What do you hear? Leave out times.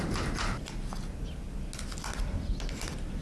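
Hands preparing food: rubbing and scraping.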